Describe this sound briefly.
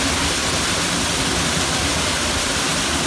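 Waterfall on a mountain stream, water rushing steadily and without a break.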